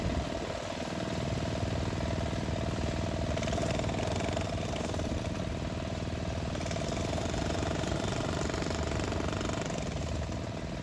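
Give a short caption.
Handheld demolition hammer breaking up sidewalk brick paving.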